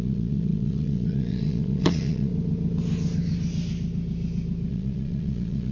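Steady low rumble of a Škoda Octavia estate being driven, heard inside the cabin: engine drone and road noise at an even pace. A single sharp click about one and a half seconds in.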